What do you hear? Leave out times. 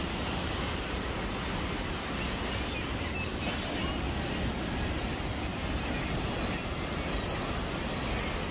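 Steady, loud rush of Niagara's American and Bridal Veil Falls pouring onto the rocks close by, an even wash of water noise that never lets up.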